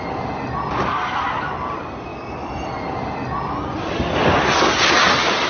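Formula E electric race cars running with a high whine and tyre noise, then a loud crash about four and a half seconds in as a car strikes the wall and flips, with a second or so of scraping and debris after it.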